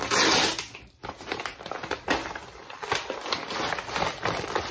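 A brown kraft-paper delivery mailer being torn open along its strip, with a loud rip in the first second. Quieter paper crinkling and rustling follows as the bag is pulled open.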